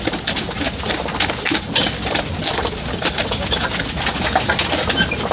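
Clothing rubbing and knocking against the recording device's microphone: an irregular run of rustles and short clicks.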